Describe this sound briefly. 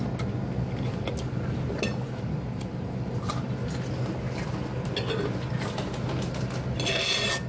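Metal fork clinking and scraping against a ceramic plate as salad is eaten.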